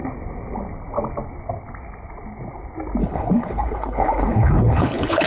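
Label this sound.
fish splashing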